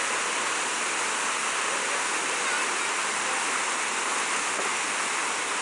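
Water pouring down an artificial rock waterfall into its pool: a steady, even rush of falling and splashing water.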